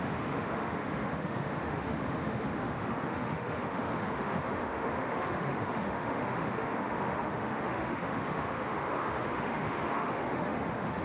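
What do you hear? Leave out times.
Steady road noise of a car driving on city asphalt: tyre roar and wind, heard through a microphone mounted outside the car, with the sound of other traffic on the road.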